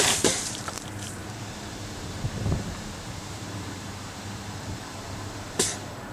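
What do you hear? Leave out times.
Compressed-air foam backpack nozzle discharging pepper-spray foam at close range against a metal container wall.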